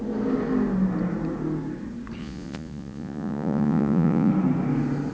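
Racing car engines passing by twice, each swelling up and fading away, on the soundtrack of archival pit-stop footage heard through a room's loudspeakers.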